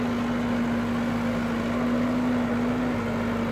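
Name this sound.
excavator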